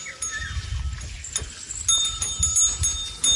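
Small metal bell hanging from a bull's decorative neck ornament jingling and ringing as the bull moves its head, with sharp clicks and low rumbling alongside. The ringing starts about one and a half seconds in and is struck several times.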